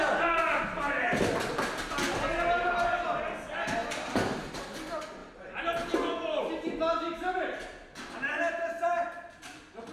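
Actors' voices on stage making long drawn-out, mooing-like calls, with a few sharp knocks in between.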